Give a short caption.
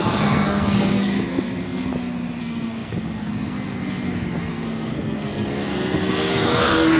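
Several motorcycles lapping a race circuit, their engines revving up and falling back in pitch again and again as they accelerate and brake. A handful of bikes pass closer and louder.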